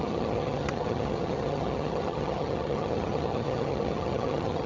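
Cockpit noise of a Beechcraft Sundowner's four-cylinder Lycoming engine and propeller, running steadily with power set for landing on short final. One faint click about a second in.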